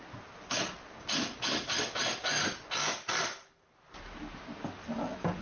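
A hand tool worked against the corner of a pine frame in about eight quick scraping strokes, roughly three a second. After a short break, a few light knocks on wood.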